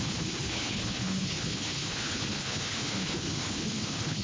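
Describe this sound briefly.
A steady, loud hiss of noise like static, even across all pitches and without any clear beat or tone.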